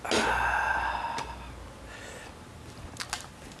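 A man's voiced, breathy 'ahh' of satisfaction right after a swig of beer, starting suddenly and fading over about a second. Two or three short clicks follow near the end.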